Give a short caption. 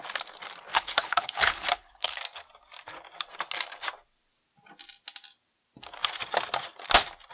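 Rapid clicking and crinkling of a clear plastic bag and small plastic action-figure accessories being handled and set down on a tabletop.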